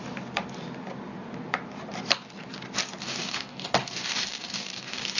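Small objects handled on a tabletop: a scatter of sharp clicks and knocks, then a crinkling rustle for the last second or so.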